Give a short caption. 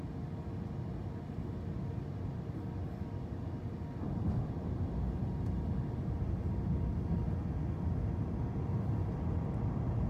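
Cabin noise of a jet airliner descending to land.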